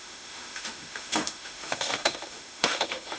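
Hand handling of wires with insulated crimp connectors against the metal plate tabs of a stacked-plate cell: irregular clicks and rattles in three short clusters, about one and a half, two, and three seconds in.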